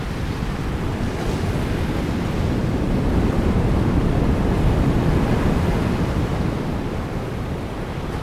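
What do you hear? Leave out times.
Small ocean waves breaking and washing up onto a sandy beach.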